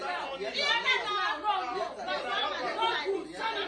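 Several people talking at once, overlapping chatter with no other sound standing out.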